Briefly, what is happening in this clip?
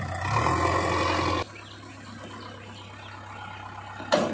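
JCB 3DX backhoe loader's diesel engine running, with its note rising and falling, and a few sharp metallic knocks.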